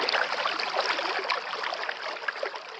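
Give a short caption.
Shallow river flowing over a stony bed.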